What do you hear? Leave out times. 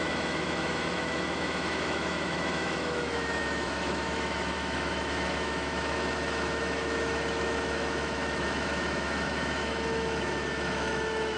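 LPG forklift engine held at raised revs with a steady whine while the mast lifts the load.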